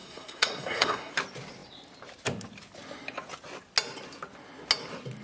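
A ring spanner undoing the bolt on a tractor's oil filter housing: irregular sharp metal clicks and knocks, about half a dozen, with scraping of steel on steel between them.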